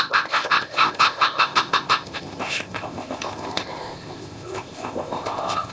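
Chickens clucking: a fast, even run of about five clucks a second for the first two seconds, then quieter scattered clucks and calls.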